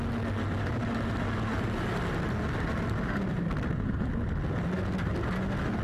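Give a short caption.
Autocross car's engine heard from inside the stripped cabin, revved hard up and down as it is raced through corners.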